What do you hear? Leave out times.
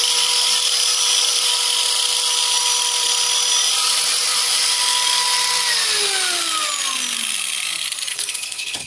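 Orion HG-954 angle grinder with a disc fitted, run free with no load for a speed test: a few faint handling clicks.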